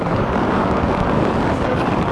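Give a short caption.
Engines of dirt-track race cars running practice laps, heard from a distance as a steady rumble with no single car standing out.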